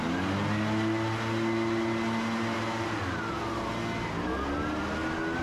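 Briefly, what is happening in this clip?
Handheld leaf blower running loud and steady, its motor speed dropping and picking back up several times.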